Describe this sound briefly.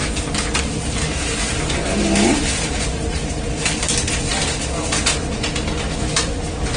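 Wooden spoon stirring and scraping a skillet of flour-roux gravy.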